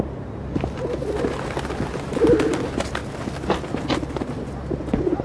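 Feral pigeons cooing a few times in low, wavering calls, with scattered footsteps on pavement.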